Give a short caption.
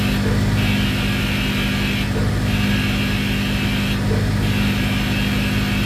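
Omniturn CNC lathe running a machining cycle: after a few light clicks.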